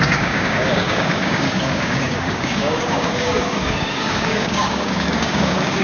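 Indistinct chatter of a crowd of people talking at once.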